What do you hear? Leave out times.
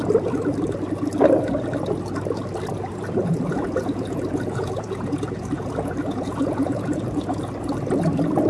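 Pond water sloshing and splashing as a crowd of koi churns at the surface, an even, irregular water sound with no pause.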